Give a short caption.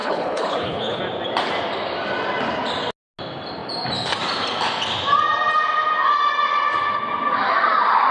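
Badminton rally in a large, echoing hall: sharp racket-on-shuttlecock hits and footfalls on the wooden court, with voices in the background.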